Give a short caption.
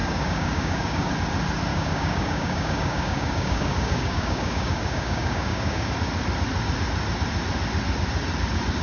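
Amtrak GE P42DC Genesis diesel locomotive idling, a steady low engine hum.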